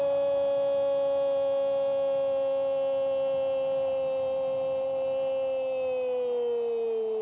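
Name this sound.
commentator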